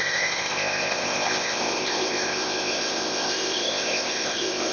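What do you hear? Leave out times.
Electric drill with a diamond-tipped hole-saw bit grinding a hole through the glazed ceramic base of a clay pot, wet with water as lubricant: a steady grinding with the drill motor's note underneath.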